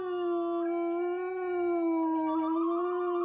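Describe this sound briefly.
A dog howling.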